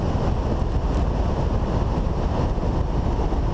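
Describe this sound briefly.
Dual-sport motorcycle engine running slowly, with its even engine tones.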